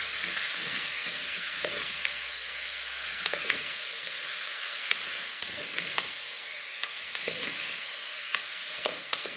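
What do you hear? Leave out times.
Chicken pieces and sauce sizzling in an aluminium pot while a metal spoon stirs them, with frequent knocks and scrapes of the spoon against the pot.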